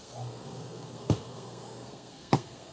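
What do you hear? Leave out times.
Soccer ball kicked back and forth on grass.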